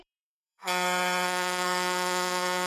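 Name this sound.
truck horn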